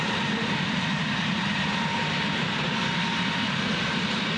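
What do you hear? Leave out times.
ÖBB class 2143 diesel-hydraulic locomotive running steadily under power as it hauls a passenger train past, its engine noise fading away as the train draws off.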